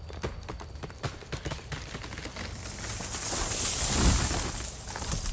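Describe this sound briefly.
A felled tree going over.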